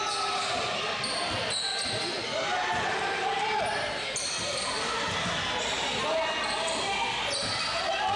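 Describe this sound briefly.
A basketball being dribbled on a hardwood gym floor during a game, with voices calling out, all echoing in a large gym hall.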